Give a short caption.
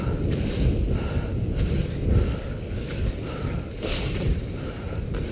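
Skis sliding over snow with wind buffeting the microphone as a skijorer is pulled along at speed by dogs.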